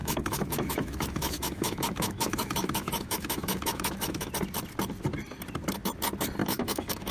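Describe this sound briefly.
Hand ratchet wrench clicking in long, fast runs as it is swung back and forth on a rusty bolt.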